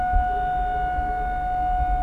Koscielisko, Chotaz Bor, firefighter siren at night
8 September 2011